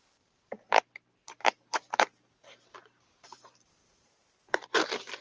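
Handling noise from a pair of ankle boots being turned over in the hands: a few short, sharp crackles and rustles in the first half, then a denser run of them near the end.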